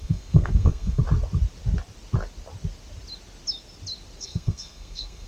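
Irregular dull low thuds from the person carrying the camera as he walks, strongest in the first two seconds. From about three seconds in, a small bird gives a run of about six short high chirps.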